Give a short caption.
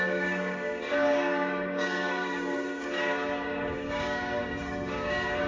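The bells of a church tower ring together in a continuous peal, several pitches struck over and over.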